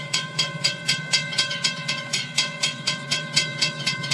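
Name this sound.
crossing bell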